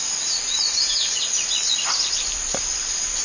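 A steady, high-pitched insect trill in the background, with a few quick bird chirps from about half a second to two seconds in.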